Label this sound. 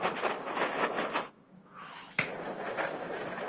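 torch lighter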